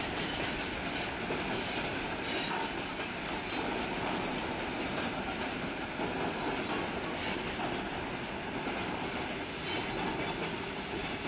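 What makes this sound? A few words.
train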